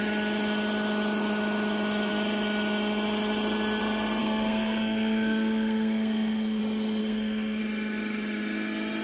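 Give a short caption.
Hirobo EC-135 scale RC helicopter running at steady rotor speed.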